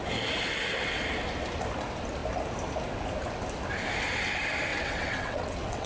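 A woman's slow, deep breathing while she holds a yoga stretch: two long, soft breaths, one near the start and one about three and a half seconds in.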